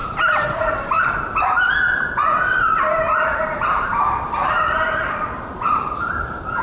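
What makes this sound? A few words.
dog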